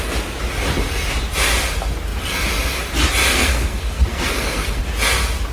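A man's faint, heavy breathing under effort while he holds a side plank: a breath roughly every two seconds, with one faint tap partway through.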